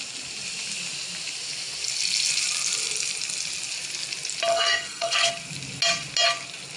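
A tadka of garlic fried in ghee is poured over hot gravy and sizzles with a steady hiss for a couple of seconds. Then a spoon scrapes the last garlic out of the pan and knocks against the pans about four times, each knock a short ringing clink.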